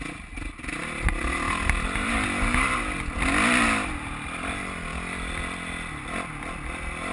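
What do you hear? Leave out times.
Dirt bike engine running under load as it is ridden over rough ground, its revs climbing and dropping again and again as the rider works the throttle and gears, with heavy low rumble on the microphone and rattle from the bike over the bumps.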